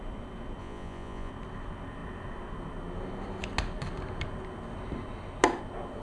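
A few small sharp clicks of a screwdriver against the screws and metal barrel of a camera lens being taken apart, the loudest one near the end, over faint steady room noise.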